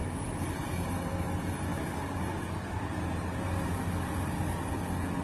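Large Caterpillar hydraulic excavator's diesel engine running steadily as it works, a loud, even mechanical din with a strong low hum. It cuts off abruptly near the end.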